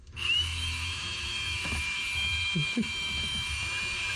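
Cordless drill motor spinning up and then running at a steady whine, twisting the ends of stranded wires together.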